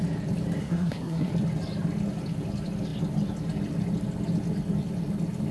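Wood fire in a homemade rocket stove heater drawing hard up its chimney, a steady low rumble that does not change.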